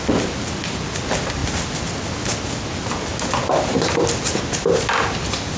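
Cat's paws and claws knocking and scrabbling on a hardwood floor as it pounces at a dangled string toy: one knock a little under half a second in, then a quick flurry of taps and knocks between about three and a half and five and a half seconds in.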